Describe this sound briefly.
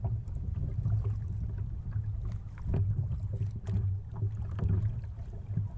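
Wind buffeting the kayak's bow-mounted camera microphone as a steady low rumble, with water lapping against the hull and scattered small knocks and clicks from the boat.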